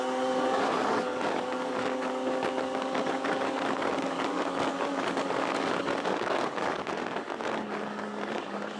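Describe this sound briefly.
1973 Datsun 240Z race car's 2.4-litre straight-six running hard, heard from inside the cockpit.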